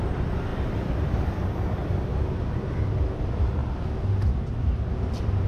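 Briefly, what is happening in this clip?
Steady low rumble of road traffic passing.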